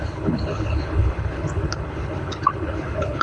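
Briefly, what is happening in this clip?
Baked clay roti being bitten and chewed right at a lapel microphone: a run of sharp, gritty crunches.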